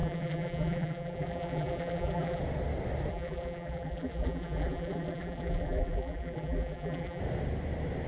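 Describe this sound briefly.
Kenworth truck's diesel engine and road noise heard inside the cab at highway speed: a steady low engine hum under rushing tyre and wind noise.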